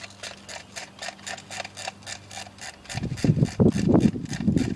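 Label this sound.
magazine winding wheel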